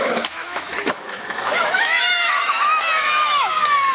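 Skateboard wheels rolling on a street surface, with a single sharp clack of the board about a second in. From about halfway through, a long drawn-out yell falls slowly in pitch.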